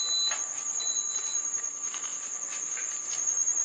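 Chewing a mouthful of potato taco, with faint crunches now and then, over a steady high-pitched whine in the background.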